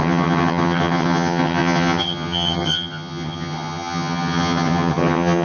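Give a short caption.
Diesel engine of a CAT 330F hydraulic excavator running under load while its concrete pulverizer jaws crush concrete foundation slabs, with steady crunching and rattling of breaking concrete and rubble.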